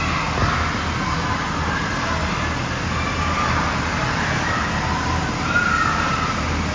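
Noise of a busy indoor inflatable play hall: a steady low hum of the inflatables' blowers under children's high, wavering shrieks and calls that come and go.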